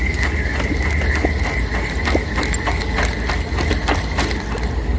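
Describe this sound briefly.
Fishing reel being cranked to retrieve a cast lure.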